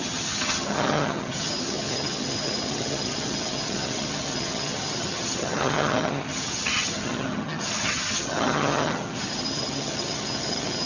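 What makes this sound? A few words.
laser cutter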